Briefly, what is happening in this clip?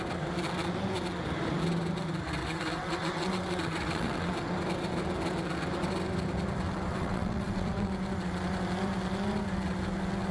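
Walkera QR X350 PRO quadcopter's electric motors and propellers humming steadily in flight, recorded by its onboard camera. The pitch wavers slightly, and wind rushes over the microphone.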